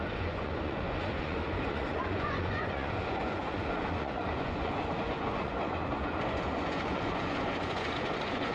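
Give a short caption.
Indian Railways passenger train, an electric locomotive hauling a long rake of coaches, running past with the steady noise of its wheels on the rails.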